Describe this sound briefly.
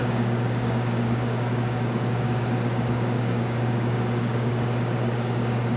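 Steady low machine hum with a constant hiss from a robotic paint spray booth, unchanging throughout, with a few faint short hisses rising above it now and then.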